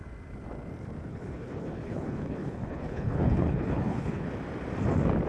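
Wind buffeting the microphone of a camera carried on a moving motorbike, with the bike's engine and road noise beneath. The wind grows louder about three seconds in and again near the end.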